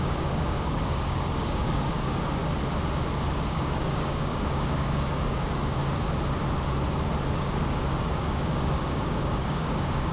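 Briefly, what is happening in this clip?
Helicopter in flight: loud, steady engine and rotor noise with a constant low drone that does not change.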